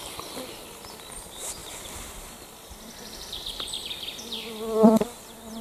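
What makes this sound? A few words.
fly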